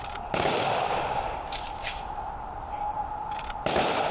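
Two rifle volleys from a firing party, about three seconds apart, each a sharp crack with a short echo: the rifle-volley salute of military funeral honors.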